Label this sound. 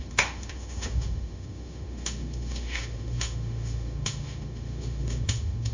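pruning shears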